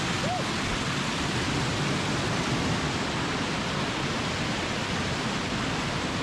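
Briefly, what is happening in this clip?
Waterfall cascading over rocks, heard close up as a loud, steady rush of water.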